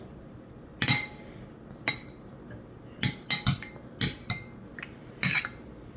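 A spoon clinking and knocking against a child's feeding bowl, about nine irregular strikes with a short ring, the loudest about a second in and near the end.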